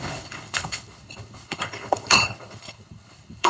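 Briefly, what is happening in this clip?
Bread dough being handled and rolled out with a wooden rolling pin on a granite worktop.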